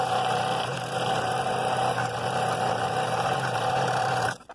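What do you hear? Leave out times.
Scroll saw running steadily while its blade cuts a 35-degree bevel through a wooden bowl blank to free a ring.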